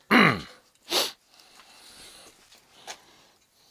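A man sneezes once: a loud burst that falls in pitch. About a second later comes a short sharp sniff, then a faint click.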